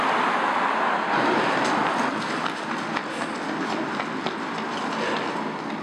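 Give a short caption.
Road traffic noise.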